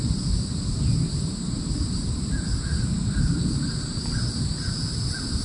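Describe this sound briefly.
A steady, high insect drone of cicadas and other summer insects, over a low rumble.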